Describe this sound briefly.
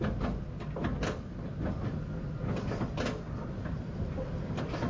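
B&M sit-down roller coaster train rolling slowly along the final brake run into the station: a steady wheel rumble with irregular clicks and clunks from the track and train.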